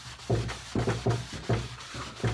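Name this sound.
hand buffing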